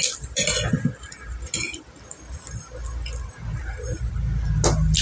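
Cutlery clinking lightly against a plate while eating: a handful of short, sharp clinks at uneven intervals.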